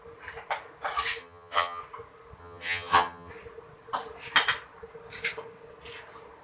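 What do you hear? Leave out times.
Kitchen knife and dishes clinking and knocking irregularly as a cucumber is cut over a plate and wooden chopping board, with a faint steady hum underneath.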